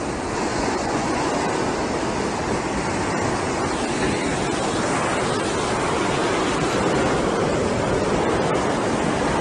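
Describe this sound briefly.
Steady rush of breaking surf and foaming waves along a beach.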